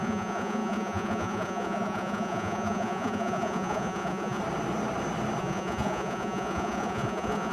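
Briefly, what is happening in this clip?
Xingyi 800-4E remote-controlled polishing machine running steadily: a constant loud motor drone with a few held tones over dense grinding noise, unchanged throughout.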